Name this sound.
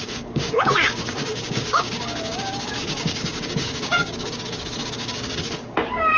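scrub brush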